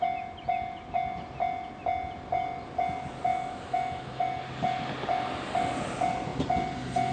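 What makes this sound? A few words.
crossing bell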